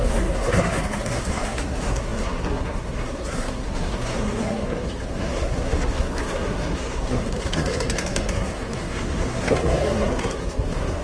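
Freight train of boxcars rolling past close by: a steady rumble of wheels on rail with many quick clicks and clacks.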